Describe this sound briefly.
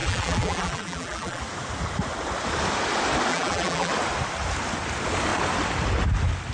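Small waves breaking and washing up a sandy beach.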